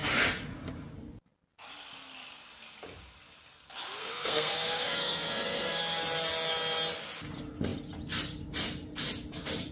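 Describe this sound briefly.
Metal body work on a truck bed.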